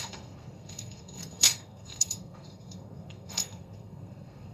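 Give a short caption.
Hard clicks and knocks of a ring light being fitted and adjusted on its tripod stand: a handful of sharp clicks.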